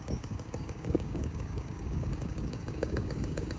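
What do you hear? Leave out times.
Motorcycle engine running as it passes by.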